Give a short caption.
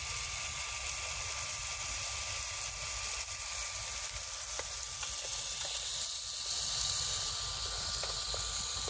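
Fan-assisted wood-burning camp stove running under a pot of courgettes: a steady hiss and rumble from the fan-fed fire.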